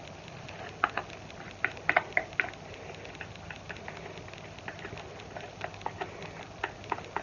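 Small sharp clicks and ticks of a clear plastic cup handled with gloved fingers on wet acrylic paint: one click, then a quick run of about five, then scattered softer ticks and a few more clicks near the end.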